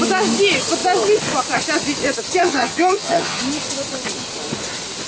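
Several people talking indistinctly at a distance, over a steady high hiss.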